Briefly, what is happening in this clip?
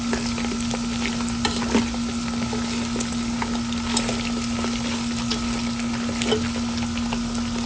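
Chicken feet sizzling in a large pot over a gas burner, with a steady low hum. After a short quieter break, chopped ginger, garlic, onion and chilli start to sizzle loudly in hot oil in an aluminium pressure cooker.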